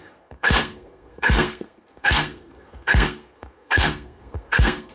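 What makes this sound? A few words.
airsoft gun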